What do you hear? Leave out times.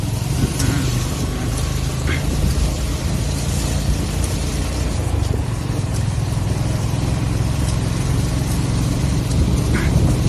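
A motorbike engine running steadily while riding along a road, with wind rushing on the microphone and a few short clicks.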